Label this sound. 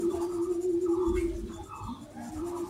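pencil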